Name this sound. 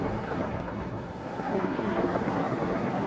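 excavator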